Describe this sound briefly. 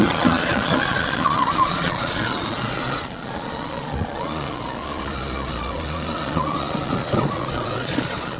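Radio-controlled crawler truck driving through a shallow rocky creek: its electric motor and gears whine as the throttle changes, over the sound of moving water.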